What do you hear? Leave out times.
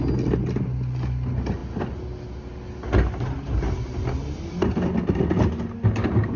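Rear-loading garbage truck, a Mack MRU with a PowerTrak packer body, working at the curb: steady hydraulic whine as its cart tipper lifts and dumps bins, with repeated clanks and thuds of plastic carts and falling trash.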